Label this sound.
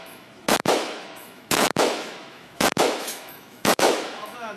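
gunshot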